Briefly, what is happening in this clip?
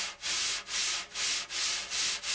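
A pair of wire brushes sweeping back and forth across a Remo snare drumhead in the 'windshield wiper' stroke.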